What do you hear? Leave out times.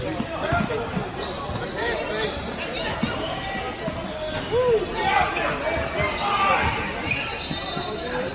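Basketball bouncing on a hardwood gym floor as it is dribbled, with scattered knocks and indistinct voices from players and spectators in the large hall.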